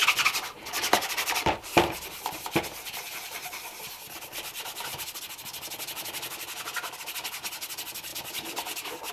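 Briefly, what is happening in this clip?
Brisk back-and-forth rubbing strokes on a leather shoe during polishing, coming in louder spells.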